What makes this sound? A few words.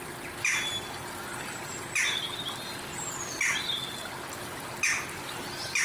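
bird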